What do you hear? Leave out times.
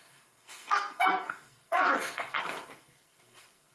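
Pomeranian puppy barking as it attacks a bath mat.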